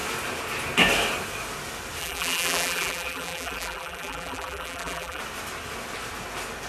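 A ladle pouring thick garlic sauce over steamed pork belly in a bowl, heard as a soft hissing pour. There is a sharp knock about half a second in.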